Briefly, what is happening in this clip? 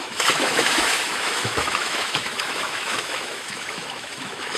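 Sea water sloshing and splashing against a boat.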